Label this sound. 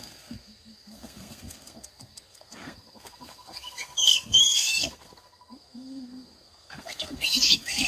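piglet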